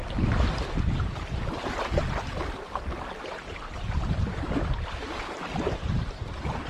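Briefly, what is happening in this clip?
Wind buffeting the camera microphone in uneven gusts, a low rumble that swells and fades.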